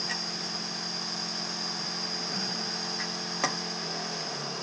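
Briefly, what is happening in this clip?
A few light knocks.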